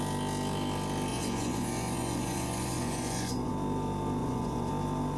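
Creusen dry bench grinder running at steady speed, with the steel of a chisel ground against its white wheel, a high hiss over the motor hum. The grinding stops about three seconds in as the chisel is lifted off, and the motor keeps running.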